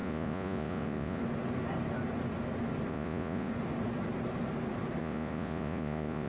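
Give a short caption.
Cabin hum of a MAN NL323F Lion's City single-deck bus standing still with its diesel engine idling, heard from inside near the front.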